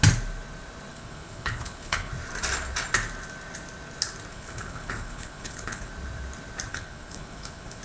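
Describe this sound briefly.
Small plastic parts clicking and rattling as a robot tank's tracks and wheels are handled and fitted by hand: irregular light clicks.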